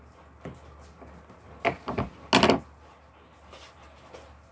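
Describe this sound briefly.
A pair of scissors set down on a hard stone tabletop.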